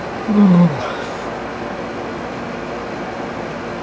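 A young man yawning aloud, a short groan that falls in pitch about half a second in. A room air conditioner runs steadily underneath.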